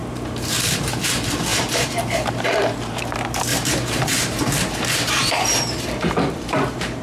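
A knife cutting cabbage on a cutting board while the leaves are broken and pulled apart: irregular crunches and knocks of the blade and the leaves, over a steady low hum.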